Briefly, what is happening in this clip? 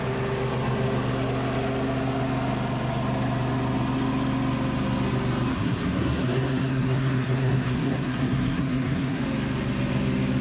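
Gravely zero-turn riding mower running with its blades engaged while mowing grass: a steady engine note with small shifts in pitch.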